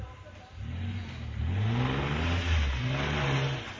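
4x4 SUV engine revving in repeated rising and falling surges as it climbs a rutted snowy track, its wheels spinning and throwing snow and slush.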